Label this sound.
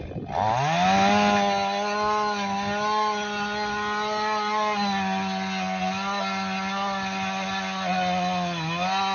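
chainsaw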